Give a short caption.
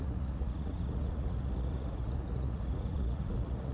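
Steady low rumble of wind on the microphone.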